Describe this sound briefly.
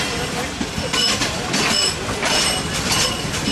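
Passenger train coaches rolling slowly into a station, wheels clacking irregularly over rail joints above a steady rumble, with now and then a brief high squeal.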